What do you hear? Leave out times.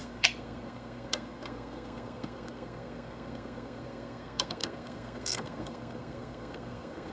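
Hand socket ratchet on an extension clicking as the headlight mounting bolts are run in.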